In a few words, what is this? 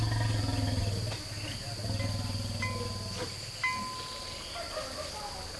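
elephant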